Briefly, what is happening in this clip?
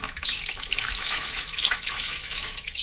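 Water poured from a jug and splashing steadily as hands are washed.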